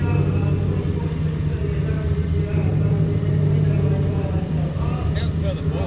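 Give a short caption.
Ford Falcon GT's 5.4-litre DOHC V8 idling steadily with a deep, even note, with faint voices in the background.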